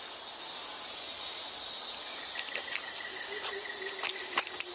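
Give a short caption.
Insects buzzing in chorus.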